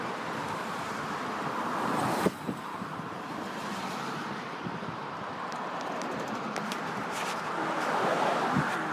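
Road noise heard from inside a moving car: a steady rush of tyre and wind noise with the engine underneath, and a single sharp click about two seconds in.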